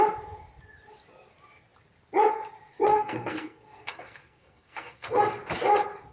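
A dog barking in short groups: two barks near the start, a few more about two seconds in, and a run of barks near the end, with brief pauses between.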